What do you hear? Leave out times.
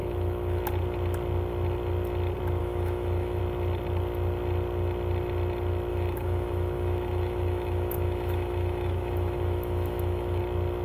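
A steady hum with a fast low flutter fills the background. Over it come a few faint, scattered clicks and taps from fingers picking at the plastic wrap of a CD case to get it open.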